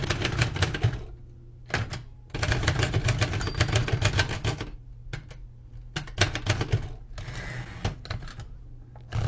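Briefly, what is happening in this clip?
1935 Remington Rand Model 1 manual typewriter being typed on.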